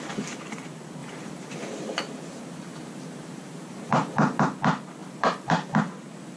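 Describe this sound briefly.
Hand-tool work on a fibreglass jet ski deck.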